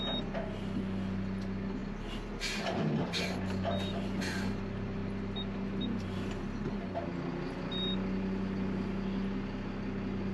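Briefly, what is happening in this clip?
Garbage truck's diesel engine running with a steady hum while the truck services a dumpster.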